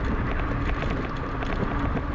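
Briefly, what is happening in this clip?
Wind rushing over an action camera's microphone on a moving electric bike, with road rumble and frequent small clicks and rattles. A faint steady whine runs underneath.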